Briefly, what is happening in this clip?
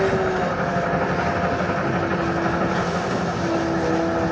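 Ride inside a LiAZ-52803 trolleybus: the electric drive whines in several tones that dip and rise together as it slows and picks up speed in traffic.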